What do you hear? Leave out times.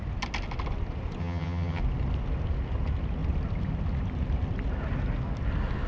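Steady low wind rumble on the microphone.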